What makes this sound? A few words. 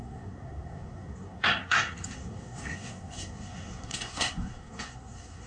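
glass bowl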